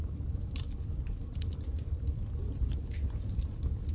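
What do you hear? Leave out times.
Wood logs burning in a fireplace, crackling: a steady low rumble of flame under frequent, irregular sharp pops and snaps.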